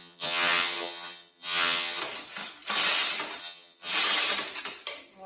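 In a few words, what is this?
mechanism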